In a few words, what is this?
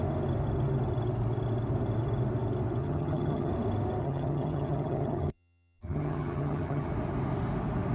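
car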